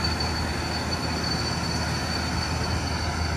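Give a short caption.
Aircraft turbine engine running steadily: a constant high whine over a loud low drone, with no change throughout.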